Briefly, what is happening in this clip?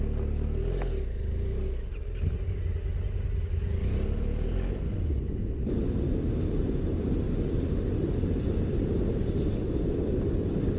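Adventure motorcycle engine running while riding, under heavy wind rumble on the microphone.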